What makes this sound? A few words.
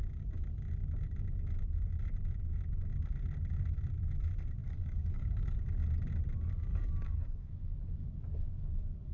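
car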